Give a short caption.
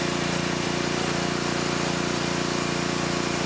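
Pressure washer running steadily with a constant pitched hum, pumping water into a steel air compressor tank to build pressure for a hydrostatic test.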